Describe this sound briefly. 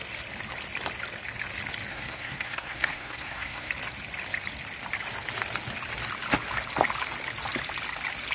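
A small mountain stream trickling and splashing down between rocks, a steady hiss of running water, with a few brief sharp clicks scattered through it.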